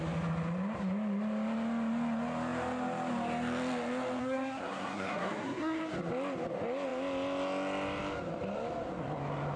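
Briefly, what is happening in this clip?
Historic rally cars at full throttle on a closed stage, among them an air-cooled flat-six Porsche 911. Loud engines rise in pitch through each gear and drop back at every shift, as one car after another goes by.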